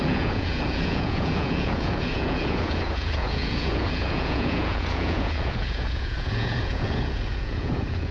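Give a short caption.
KTM 890 adventure motorcycle's parallel-twin engine running as it is ridden up a rough, wet dirt track, the throttle varying over the uneven ground.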